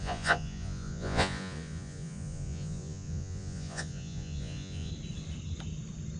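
Insects chirring steadily, with a steady low hum beneath. Sharp clicks break in about a second and a second in, the first the loudest, with a fainter one about midway.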